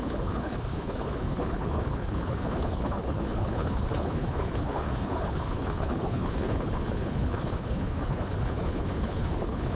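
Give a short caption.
Model airplane engine running with its two-blade propeller spinning, a steady propeller buzz with a faint high whine.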